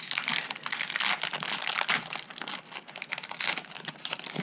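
Yu-Gi-Oh booster pack's foil wrapper crinkling and tearing as it is ripped open by hand. The crinkling thins out toward the end.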